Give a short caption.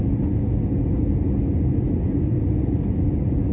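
Steady low cabin noise of an Airbus A320 in flight, a constant roar of the jet engines and airflow heard from a window seat inside the cabin.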